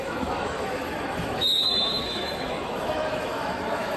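Referee's whistle: one short high blast about one and a half seconds in, the signal to start wrestling from the referee's position. Background chatter echoes in a large hall.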